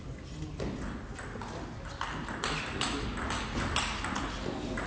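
Table tennis rally: the ball clicking off the rackets and the table in a quick, faint series of sharp ticks, starting about a second in.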